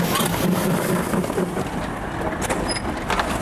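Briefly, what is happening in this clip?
Narrow-gauge 0-4-0 tank steam locomotive (1908 Orenstein & Koppel No. 16 Cementa) working slowly past: irregular knocks and clanks.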